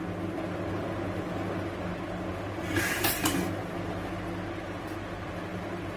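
A metal utensil scraping across a greased steel thali while spreading hot khandvi batter thin: one short scrape with a couple of sharp clicks about two and a half seconds in, over a steady low hum.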